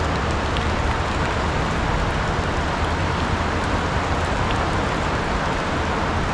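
Steady rushing roar of a river in flood, running about 10 feet above normal, with an even low rumble beneath.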